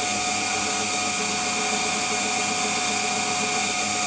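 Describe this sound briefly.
Emco Unimat SL mini lathe in its vertical milling setup, its motor and spindle running steadily with a whine while a small cutter works a brass part in the vise.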